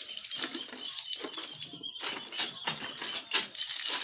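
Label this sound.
water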